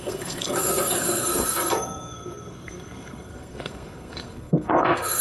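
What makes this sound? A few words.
telephone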